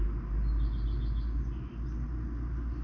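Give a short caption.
Irregular sharp metallic clicks and taps from a torque wrench, long extension and spark-plug socket as a new iridium spark plug is turned in and tightened to 13 Nm, over a steady low hum.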